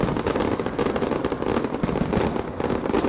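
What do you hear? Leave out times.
Fireworks display.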